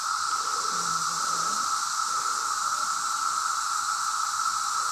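Brood X periodical cicadas chorusing in a steady, unbroken drone.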